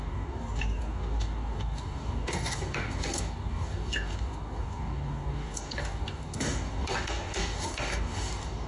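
A glass test tube of oil and solvent being handled and shaken, giving a few small glass clicks and faint liquid movement over a low steady hum.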